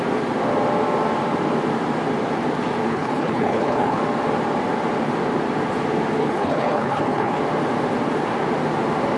Muhlenberg College Hillel, West Chew Street, Allentown, PA, USA - Inside Moyer Hall
Bell tower from inside Moyer Hall